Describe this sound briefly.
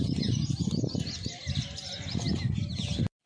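Small birds chirping and calling.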